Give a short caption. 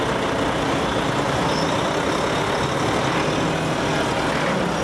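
Diesel engines of heavy show tractor units, DAF CF and Volvo FH, running as the trucks drive slowly past one after another, with horns tooting.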